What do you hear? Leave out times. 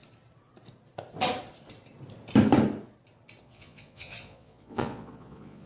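Ceiling-fan parts being handled and fitted together.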